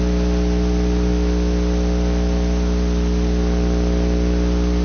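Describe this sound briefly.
Steady electrical mains hum with a stack of overtones, a thin high whine and a faint hiss, unchanging throughout, with no sound of the game itself.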